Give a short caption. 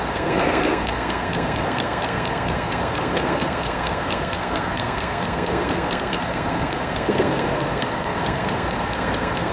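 Hair-cutting shears snipping through wet hair: runs of quick, faint, crisp snips.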